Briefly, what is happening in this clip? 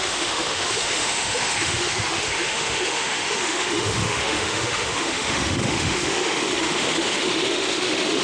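Water splashing steadily in a fountain, an even rushing noise with no bangs or breaks.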